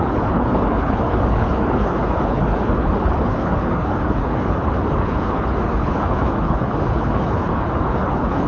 Soundscapes > Urban
Tokyo Steet at night
Nihombashikoamicho in Tokyo, Japan at night. 9/1/25
ambience, city, nighttime